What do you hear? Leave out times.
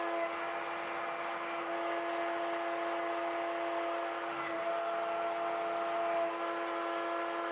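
CNC-Step High-Z S-720/T CNC router's spindle running with a small end mill cutting a 1 mm deep pocket into a metal motor-carrier plate under coolant spray. A steady whine and hiss.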